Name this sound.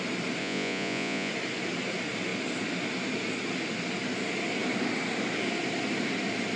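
machinery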